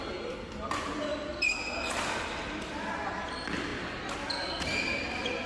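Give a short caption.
Badminton rally in a large sports hall: repeated sharp racket strikes on the shuttlecock, short squeaks of court shoes on the floor, and indistinct voices of players and onlookers echoing in the hall.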